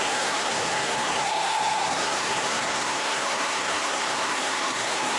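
Steady, even rush of a jungle stream, a loud constant hiss. About one and a half seconds in there is a single short, steady high note.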